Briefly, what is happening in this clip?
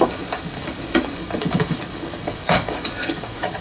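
Small clicks and taps of multimeter test leads, banana plugs and alligator clips being handled and moved.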